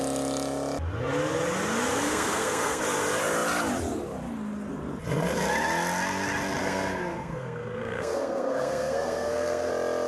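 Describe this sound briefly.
A series of muscle car burnouts. The engines rev hard, their pitch sweeping up and down again and again over the noise of spinning, smoking rear tyres, with abrupt jumps where one burnout gives way to the next.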